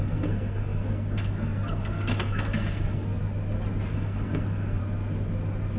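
Steady low hum of claw-machine arcade ambience, with scattered light clicks and clinks.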